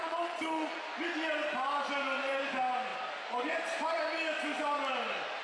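A man talking loudly into a microphone over the tent's PA system, his voice raised and pitched high as in announcing.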